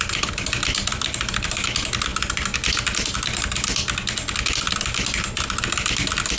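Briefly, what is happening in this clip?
Fast, continuous typing on a Womier K87 mechanical keyboard with Gateron Brown switches.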